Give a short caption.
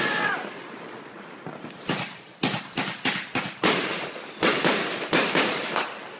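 Fireworks finale.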